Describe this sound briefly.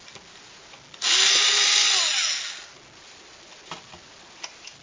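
Power drill driving screws, in two runs of its motor whine.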